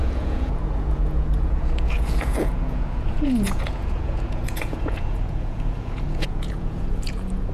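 Close-up mouth sounds of someone eating instant noodles: a few wet slurps and smacks as the noodles are drawn in, then chewing, loudest about halfway through, over a steady low hum.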